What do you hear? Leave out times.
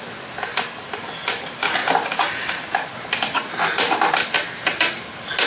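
Hand work on Honda Ruckus scooter parts.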